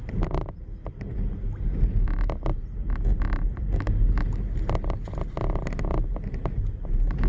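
Wind buffeting the microphone as a heavy, unsteady low rumble, with scattered short clicks and knocks.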